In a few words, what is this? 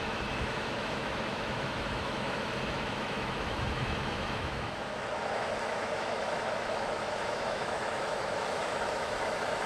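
vehicle noise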